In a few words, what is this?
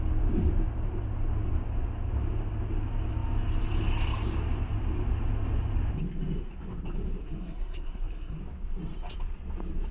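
vehicle engine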